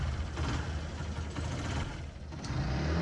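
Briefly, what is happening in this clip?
Motorcycle engine idling with an even pulsing.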